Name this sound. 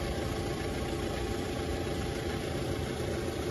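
diesel engine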